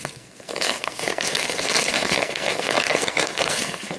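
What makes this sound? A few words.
paper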